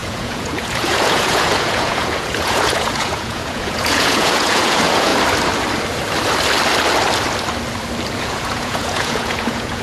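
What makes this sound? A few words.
waves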